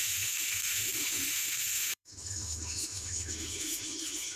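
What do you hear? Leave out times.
Chicken pieces and gravy sizzling in a frying pan.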